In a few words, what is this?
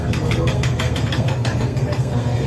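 spatula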